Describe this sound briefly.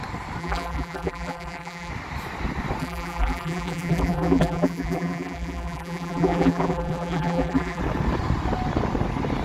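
Wind buffeting the microphone over a low, uneven rumble of vehicle engines, with scattered knocks.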